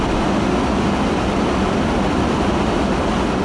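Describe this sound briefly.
Steady rush of airflow and engine noise inside the cabin of a Rolls-Royce-powered Boeing 747-400 in descent.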